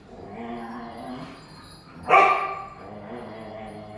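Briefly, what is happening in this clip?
Dogs at play, whining and grumbling in short pitched bouts.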